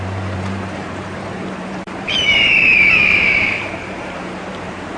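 One long, clear whistled note, falling slightly in pitch and lasting about a second and a half, over a steady background hiss and low hum.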